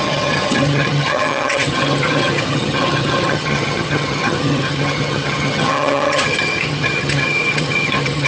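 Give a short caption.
Small metal clicks and scrapes of a brass lock cylinder and its pins being handled while it is reassembled, with a few sharp ticks and two short scraping bursts, over a steady hum.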